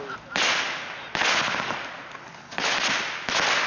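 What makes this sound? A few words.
fireworks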